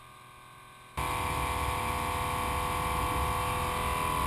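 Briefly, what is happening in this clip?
Mazak 510-II vertical machining centre milling bores to size under coolant spray, heard from inside the machine enclosure: a loud, steady cutting tone over a low rumble.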